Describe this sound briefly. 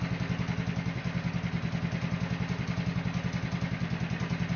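Predator 212cc Ghost single-cylinder four-stroke kart engine idling steadily.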